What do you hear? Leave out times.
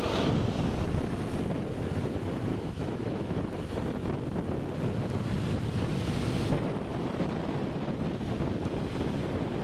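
Wind rushing over the microphone with the rolling rumble of urethane longboard wheels on tarmac, steady throughout.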